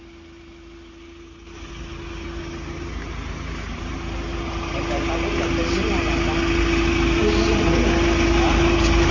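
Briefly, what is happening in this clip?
A pneumatic grease pump running.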